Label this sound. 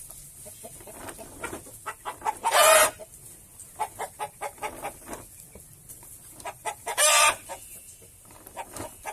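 chicken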